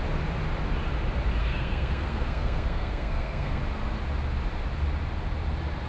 JinZhou Park, Taipei City - Sitting in the park
Sitting in the park, In children's play area, Environmental sounds, Motorcycle sound, Traffic Sound, Binaural recordings, Zoom H4n+ Soundman OKM II